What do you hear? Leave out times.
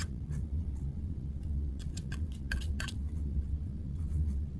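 A metal fork scraping and clinking in a small camping frying pan as food is stirred.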